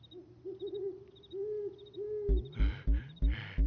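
An owl hooting, a run of short hoots. About two and a half seconds in, a steady low thumping beat starts, about three beats a second, each with a hiss.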